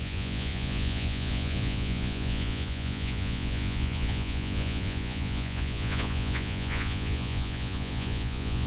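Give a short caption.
Hail falling, a steady hiss of ice pellets pattering on the ground and cars with many faint ticks.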